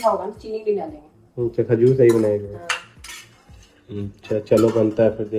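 A metal spatula stirring and scraping chopped cashews, almonds and walnuts as they roast in ghee in a stainless steel kadai. It makes repeated squeaky scrapes with a few sharp clinks of metal on metal.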